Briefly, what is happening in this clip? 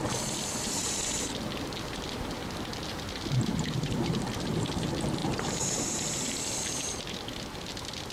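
Underwater sound of a scuba diver breathing through a regulator.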